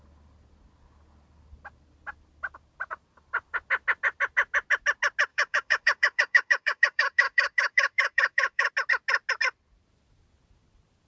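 Chukar partridge calling: a few spaced clucks that speed up into a fast, even run of about six short chuck notes a second, which stops abruptly.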